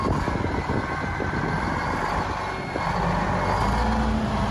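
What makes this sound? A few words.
dump truck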